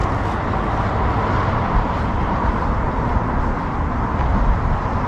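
Wind buffeting the action camera's microphone: a steady, uneven low rumble with a light hiss over it.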